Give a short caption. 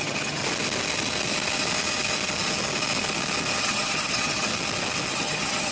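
Helicopter turbine engine and rotors running steadily in flight, heard from inside the cabin with the door open: a constant loud rush with a steady high-pitched whine over it.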